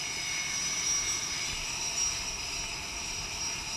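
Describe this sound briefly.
F/A-18 jet engines running steadily while the jet waits on the catapult: a constant high-pitched whine over a continuous rush of noise.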